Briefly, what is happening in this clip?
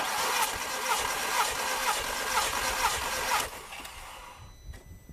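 Starter cranking a Volkswagen Golf Mk4's 2.0 L four-cylinder petrol engine without it starting, for a compression test on cylinder four.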